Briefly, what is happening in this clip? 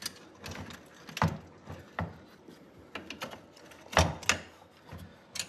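Irregular clicks and knocks of a Sea-Doo Spark's jet pump assembly being wiggled against the hull and intake while it is worked into line with the driveshaft spline.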